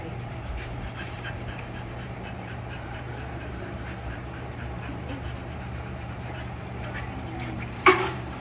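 Kerry Blue Terrier whining and panting while held at the start line over a steady low hum. One short, loud sharp sound comes just after the dog is released near the end.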